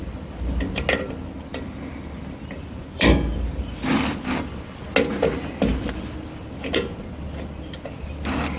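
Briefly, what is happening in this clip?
Spanner on the brake pipe union of a newly fitted rear drum-brake wheel cylinder as the union is tightened: scattered light metallic clicks and taps.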